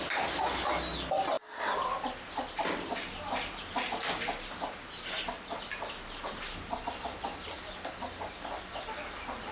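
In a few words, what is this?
knife, chicken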